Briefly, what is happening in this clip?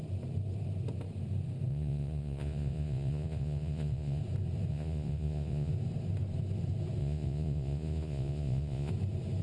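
Airflow rushing over an LS6 sailplane's canopy, heard inside the closed cockpit of the unpowered glider.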